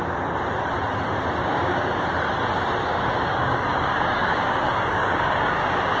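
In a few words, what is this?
diesel locomotive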